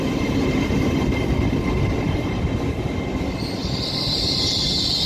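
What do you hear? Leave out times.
LNER Azuma electric train running along the platform: a heavy rumble of wheels on rail with steady whining tones from its traction equipment.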